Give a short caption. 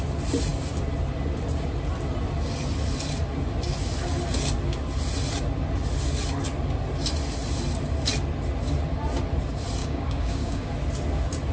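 Hairbrush strokes through long hair: a series of soft, hissing brush strokes at irregular intervals.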